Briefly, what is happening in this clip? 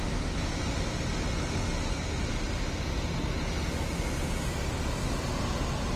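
Single-engine ultralight aeroplane's propeller engine running steadily in cruising flight, heard from inside the cockpit as a loud, even drone.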